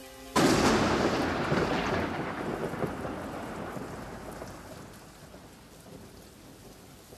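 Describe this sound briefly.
Thunderstorm.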